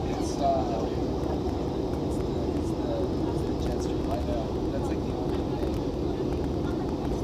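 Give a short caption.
Steady roar of jet engines and rushing air inside the cabin of an Airbus A320-family airliner climbing after takeoff.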